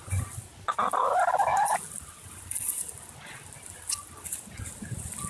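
Easter Egger hens foraging in grass, with faint scratching and pecking clicks, and one hen giving a single call about a second long, about a second in.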